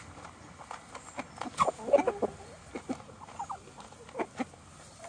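A flock of hens clucking while feeding, short scattered calls with sharp clicks among them, busiest about one and a half seconds in.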